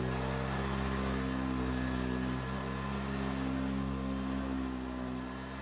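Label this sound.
vacuum cleaner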